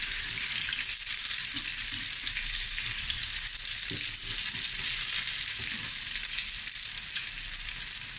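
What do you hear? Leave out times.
An egg frying in hot oil on a cast-iron tawa griddle.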